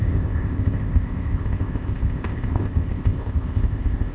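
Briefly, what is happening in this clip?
Brixton Cromwell 125's single-cylinder four-stroke engine running steadily as the motorcycle rides along.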